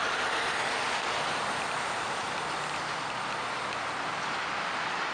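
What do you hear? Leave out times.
Jet airliner passing low overhead on its landing approach.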